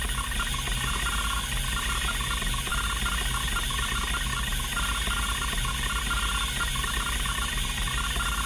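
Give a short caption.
Lapine Titan 3532 30 MB hard drive doing continuous random seeks: its rotary band stepper motor buzzes and ticks rapidly and without pause as the heads jump across the platters, over a steady hum from the drive.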